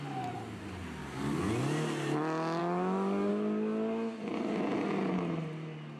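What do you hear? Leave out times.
Renault Clio Sport rally car's four-cylinder engine revving hard, its pitch repeatedly climbing through the gears and dropping as it lifts and brakes for corners. Heard over several passes of the car.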